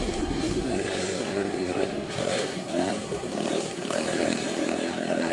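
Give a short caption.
Dirt bike engine heard at a distance, its pitch rising and falling with the throttle.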